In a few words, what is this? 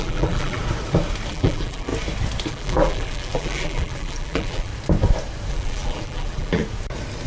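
rice frying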